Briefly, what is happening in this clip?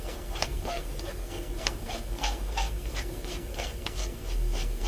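Flour being sifted through a fine-mesh metal sieve.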